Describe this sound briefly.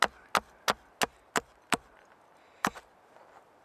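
A large blade chopping green bell pepper against a plastic cutting board.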